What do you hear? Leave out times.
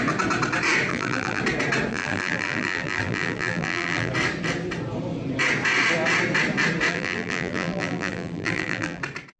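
Hand-blown mallard duck call sounded in runs of rapid short quacks.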